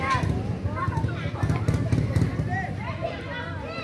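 A group of children chattering and calling out over one another.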